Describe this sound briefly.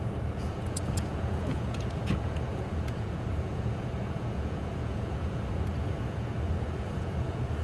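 Steady low rumble of a vehicle engine running, mixed with wind noise.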